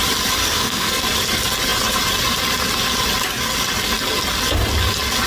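Onion-tomato curry paste sizzling and bubbling steadily in an uncovered stainless steel pot as it is cooked down. There is a single low bump about four and a half seconds in.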